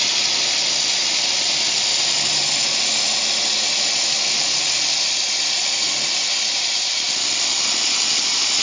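Everlast RedSabre 301 pulsed laser cleaner ablating grime off a cylinder head, a steady high hiss with no breaks, over the rush of a fume extractor's airflow.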